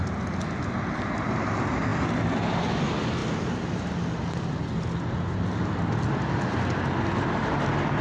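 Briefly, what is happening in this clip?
Road traffic.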